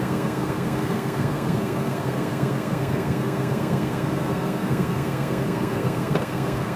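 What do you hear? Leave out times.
Steady low hum of a stationary car idling, with its ventilation fan running, heard inside the cabin.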